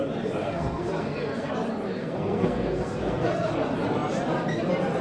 mainz, mombacher straße: portugiesisches vereinsheim u.d.p. - the city, the country & me: portuguese restaurant
portuguese restaurant of sports club U.D.P. (uniao desportiva portuguesa de mainz 1969), nice ambience and great food
the city, the country & me: october 16, 2010